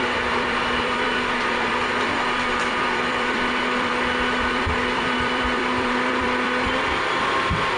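Countertop blender motor running steadily at speed, blending ice cream, milk and chocolate syrup into a frappé.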